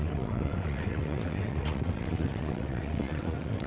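Outdoor ambience: a steady low rumble of wind on the microphone, with faint voices of people around and a few light clicks.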